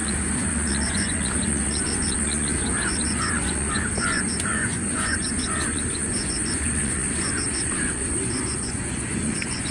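Outdoor ambience with a steady high-pitched drone and regular groups of faint high pips. About three seconds in, a bird gives a quick run of about six short calls.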